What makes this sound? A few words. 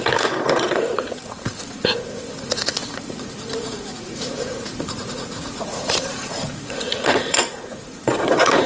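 pencil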